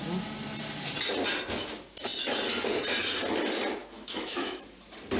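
Dishes and cutlery clattering and clinking as they are handled at a kitchen counter, a busy run of clinks and knocks starting about one and a half seconds in.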